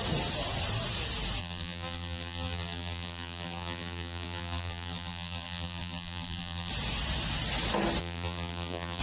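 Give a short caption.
Compressed air hissing steadily into a stretched truck tire on an over-wide wheel as it is inflated through the air hose.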